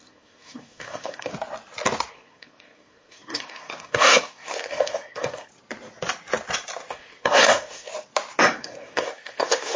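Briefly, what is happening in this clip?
Foil wrappers of trading card packs being torn open and crinkled, with scattered rustling and clicks.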